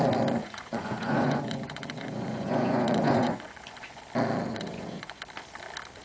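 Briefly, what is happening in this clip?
Small dogs growling in play while tugging at a blanket.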